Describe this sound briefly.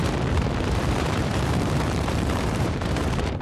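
Wind blast buffeting a helmet-mounted phone microphone on a motorcycle at speed: a loud, steady, rumbling rush of noise.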